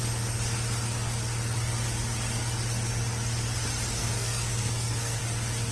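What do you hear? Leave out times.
A kitchen motor running with a steady low hum and a constant hiss, over onion-and-spice masala frying and being stirred in a nonstick kadai.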